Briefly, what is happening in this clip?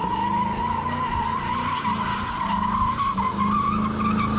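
Sedan doing donuts: tires squealing in a continuous screech over the engine held at high revs, its pitch wavering as the throttle is worked.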